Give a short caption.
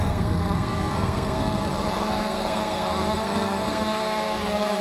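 DJI Phantom FC40 quadcopter's motors and 9-inch propellers whining in flight, loud and close. The pitch of the whine rises and falls as the motors speed up and slow down while the drone manoeuvres.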